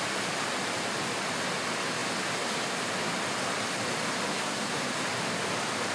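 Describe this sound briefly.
Small stream cascading over rocks and boulders, a steady, even rush of falling water.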